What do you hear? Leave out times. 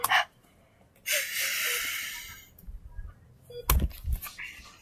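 Tissue paper rustling and stuffed toys being handled. There are a few short scratchy rustles.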